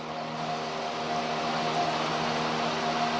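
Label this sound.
boat motor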